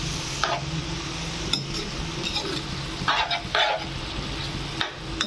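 A spoon stirring and scraping chickpea and potato curry around a pan, with a steady sizzle from the cooking masala underneath. The scrapes come every second or so, strongest around three to three and a half seconds in.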